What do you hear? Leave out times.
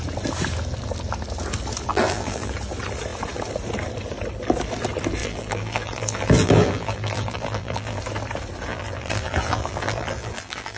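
Pot of oha soup bubbling on the stove under a steady low hum.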